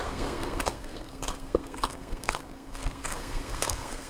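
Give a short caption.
Close-miked biting and chewing of soft food, with many short wet clicks of the mouth, over a steady low hum.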